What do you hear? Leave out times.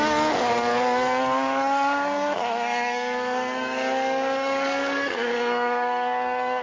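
Drag-racing car engines accelerating flat out through the gears: each run's pitch climbs steadily.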